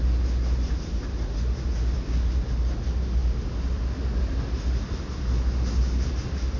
cologne. hohenzollernbrücke, trains - cologne, hohenzollernbrücke, trains 01
trains passing the iron rhine bridge in the afternoon. no1 of 3 recordings
soundmap nrw - social ambiences and topographic field recordings